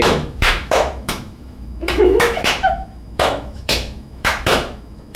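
Single handclaps passed from person to person around a circle, about a dozen sharp claps at uneven spacing, roughly two a second. A brief voice comes in near the middle, between claps.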